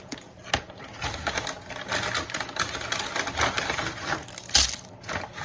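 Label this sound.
paper bag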